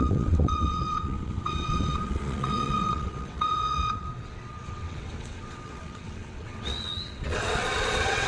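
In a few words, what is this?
back-up alarm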